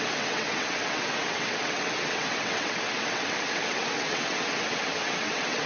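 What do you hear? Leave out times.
Small waterfall pouring into a plunge pool: a steady, unbroken rush of falling water.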